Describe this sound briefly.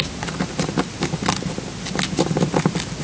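Dwarf hamster chewing a shelled peanut: an irregular run of many small, sharp crunching clicks.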